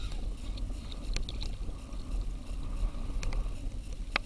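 Wind rumbling on the microphone and water lapping against a plastic kayak hull, with a few light clicks and knocks; the sharpest comes near the end.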